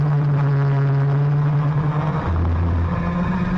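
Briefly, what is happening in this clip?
IAME X30 two-stroke kart engine at racing speed.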